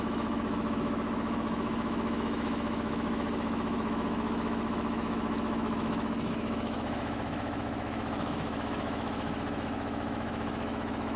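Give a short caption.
The BJR F 3800 tractor's Lombardini 5LD 825-2 five-cylinder diesel engine running steadily at working speed, close up, while the tractor drags a box blade through loose soil.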